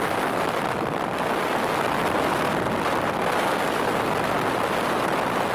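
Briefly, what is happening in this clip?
Steady road and wind noise of a car driving on a motorway, heard from inside the car.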